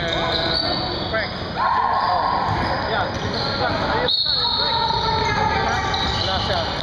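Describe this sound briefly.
Basketball bouncing and dribbling on a hardwood gym floor amid players' running feet, with indistinct voices echoing around the hall.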